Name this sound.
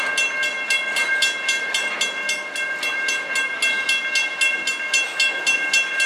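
train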